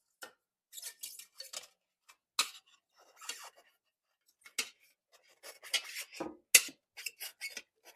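A front fender being fitted to an e-bike's fat-tire fork: irregular clinks, clicks and rattles of the fender and its thin metal stays, with one sharp click about six and a half seconds in.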